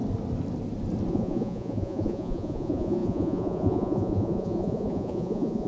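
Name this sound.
rumble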